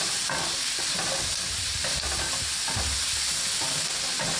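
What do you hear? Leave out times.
Diced onions frying in oil in a stainless-steel skillet.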